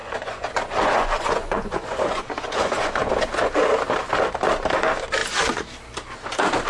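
Clear plastic blister cover being pulled off a moulded plastic accessory tray, crinkling and crackling with many irregular small clicks.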